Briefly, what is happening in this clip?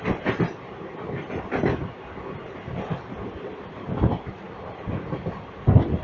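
Moving express train heard from an open coach doorway.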